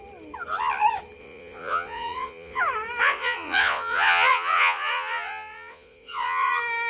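Two Shiba Inus yowling and howling at each other in wavering cries that rise and fall in pitch. There is a short break about five and a half seconds in, then a longer, steadier wobbling howl. Right at the start, the last moment of a donkey's bray is cut off.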